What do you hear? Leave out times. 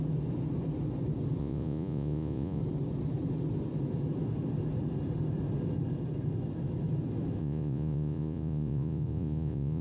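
Steady cabin noise of a passenger airliner in flight, heard from inside the cabin: a constant low rumble of engine and air noise with a faint high whine above it.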